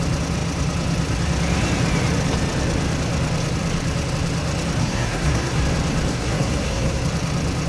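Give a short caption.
An engine idling steadily, briefly revving up and back down a few times.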